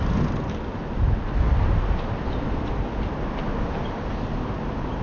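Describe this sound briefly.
Steady rumble of city traffic.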